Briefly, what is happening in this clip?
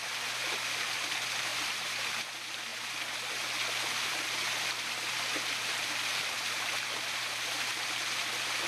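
Small rock-garden waterfall splashing steadily into a koi pond, a constant, even sound of falling water.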